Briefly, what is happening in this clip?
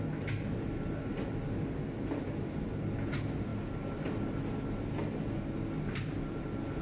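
Automatic lavash bread oven and conveyor running steadily.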